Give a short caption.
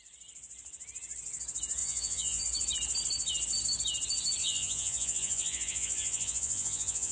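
Crickets chirping.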